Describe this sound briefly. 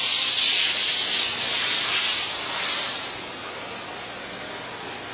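Grinder on a carbide tool grinder running steadily.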